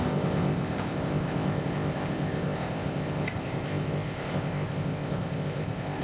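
Towboat's engine running steadily at speed, a constant low drone, over the rush of water from the hull and wake.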